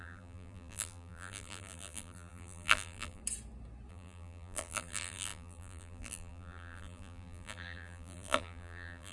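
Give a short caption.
Paper crafting handled by hand: the backing peeled from double-sided tape and patterned paper strips pressed down onto a notepad cover, heard as soft rustles and scattered light clicks. A low steady hum sits underneath.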